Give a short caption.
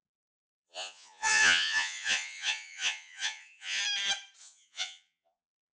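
A man laughing hard in three long bouts, separated by short silences.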